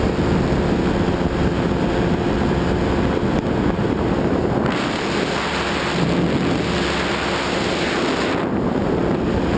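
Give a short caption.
Ultralight trike's pusher engine and propeller running steadily in flight, with heavy wind rushing over the microphone.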